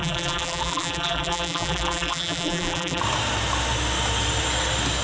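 Milk pouring from a carton into a bowl of cream mixture, a faint steady trickle with a few small liquid ticks.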